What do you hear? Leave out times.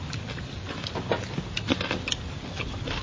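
People eating crispy jar-roasted pork belly: chewing with irregular short crunches and clicks as the crackling skin breaks.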